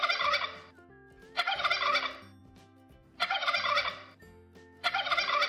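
Domestic tom turkeys gobbling: four gobbles, each about a second long, spaced about a second and a half apart.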